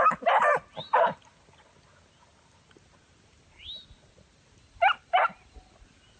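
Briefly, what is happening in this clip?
A pack of beagles barking and baying.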